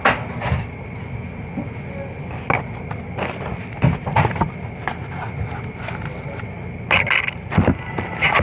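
Scattered sharp clicks and knocks, several close together near the end, over a steady faint high-pitched hum.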